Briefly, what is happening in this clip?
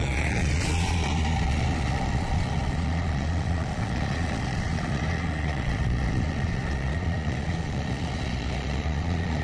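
Diesel-hauled passenger train running past at a distance.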